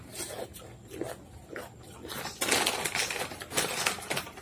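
Plastic chip packets crinkling and potato chips crunching as two people eat from them: scattered light crackles at first, turning into a denser rustling, crackling stretch about halfway through.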